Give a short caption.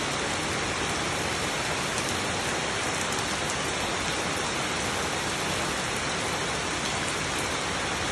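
Steady rain falling on broad leaves and wet, muddy ground, an even unbroken hiss with no thunder.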